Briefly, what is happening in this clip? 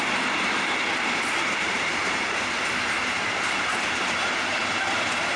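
Freight wagons of a long intermodal container train rolling past.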